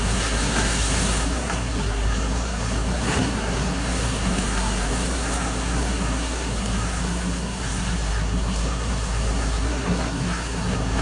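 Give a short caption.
Diesel engine of a Doosan wheeled excavator running steadily under load as the machine digs.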